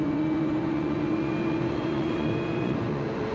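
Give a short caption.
Lotus Emira's supercharged 3.5-litre V6, heard from inside the cabin at high autobahn speed.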